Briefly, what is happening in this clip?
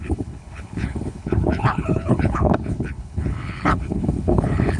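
A flock of white domestic ducks quacking as they are chased.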